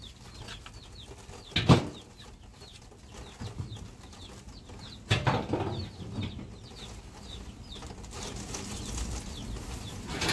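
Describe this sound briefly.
Chickens clucking and peeping, with a few sharp knocks and short noisy bursts of rustling or wing-flapping.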